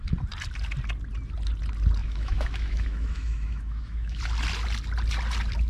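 Shallow water in a flooded rice field splashing and sloshing as hands work through it, with scattered small clicks and a louder burst of splashing about two-thirds of the way through, over a steady low rumble.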